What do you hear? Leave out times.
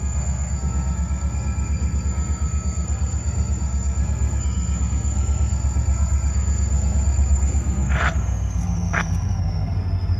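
Diesel-electric locomotive working.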